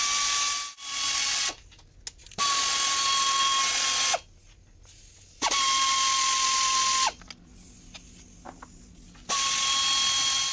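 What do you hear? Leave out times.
Cordless power tool spinning bolts out of a Toyota 2AR-FE engine during teardown.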